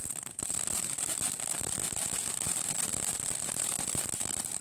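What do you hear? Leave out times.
Consumer ground fireworks fountains spraying sparks with a steady hiss.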